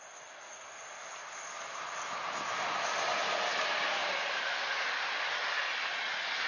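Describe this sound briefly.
Electric passenger train passing at speed.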